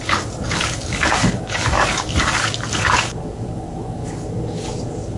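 Wet squelching of gloved hands kneading raw minced beef with butter and spices in a glass bowl, a squish about three times a second. It stops suddenly about three seconds in, leaving only faint room tone.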